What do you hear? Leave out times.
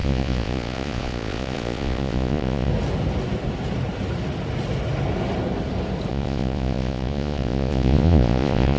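Automatic car wash heard from inside a truck's cab: water spray and the wash's cloth brushes sweeping over the windshield and body.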